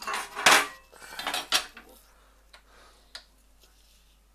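Metal cookware clattering: a quick run of clinks and scrapes in the first two seconds, loudest just under a second in, then a couple of faint ticks.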